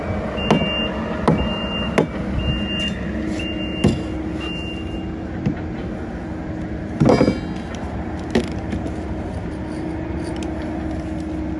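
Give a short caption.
Construction machinery engine running steadily, with short high beeps coming and going.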